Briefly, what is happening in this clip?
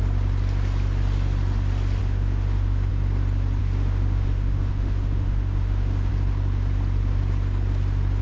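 Water-taxi boat's engine running steadily under way, a constant low drone with an even hiss of water and air above it.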